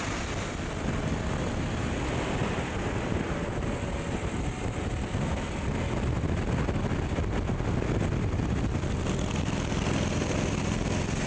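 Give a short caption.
Old Harley-Davidson motorcycles passing by, their engines running and the sound rising and falling as each bike goes past.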